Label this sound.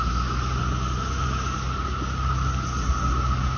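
engine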